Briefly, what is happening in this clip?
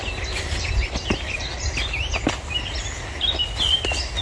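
Footsteps through long grass with wind rumbling on the microphone.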